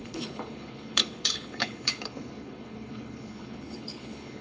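A quick run of sharp metal clinks, about six in under two seconds, as steel tooling and a wrench knock against the drawbar at the top of a vertical mill's head during a tool change.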